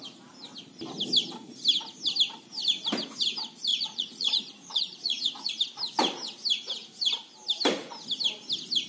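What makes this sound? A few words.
chopping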